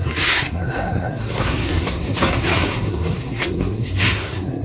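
Crickets chirping steadily in the background, with a short rustle about half a second in and a few faint clicks, like footsteps or the handling of a machine.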